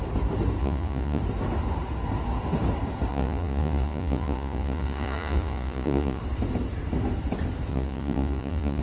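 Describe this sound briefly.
JR East E231-series electric commuter train running at speed, heard from inside the driver's cab: a steady rumble of wheels on rail with a few faint clicks.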